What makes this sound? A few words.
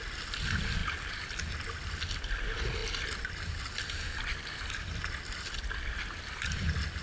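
kayak paddling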